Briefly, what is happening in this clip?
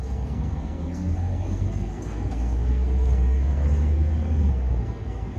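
Scania K310UD double-decker bus's nine-litre five-cylinder diesel running on the move.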